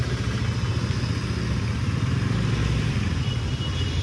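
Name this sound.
traffic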